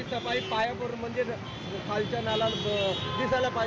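Mostly men's voices talking, over a steady background of rain and street traffic. A steady high-pitched tone from the street sounds for about a second and a half in the middle.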